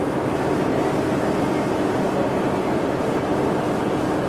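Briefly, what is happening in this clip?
Running noise of a KiHa 110 series diesel railcar heard from inside the cabin: steady wheel-on-rail rumble and engine drone.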